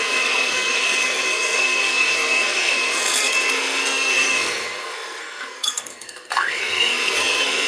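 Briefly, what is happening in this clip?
Electric hand mixer with twin beaters running at a steady whine while beating butter into a whisked egg-and-sugar batter.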